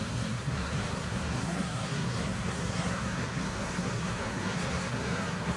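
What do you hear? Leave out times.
A freight train's covered hopper cars and tank cars rolling past, a steady rumble and rattle of steel wheels on the rails, with wind noise on the microphone.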